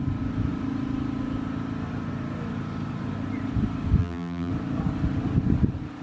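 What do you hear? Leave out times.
A train approaching along the track, with a steady low drone.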